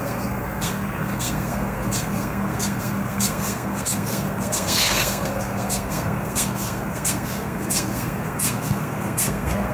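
Pen drawing and marking on a paper pattern against a plastic ruler: many short scratchy strokes and light ticks, with one longer, louder scratch a little past halfway. A steady low hum runs underneath.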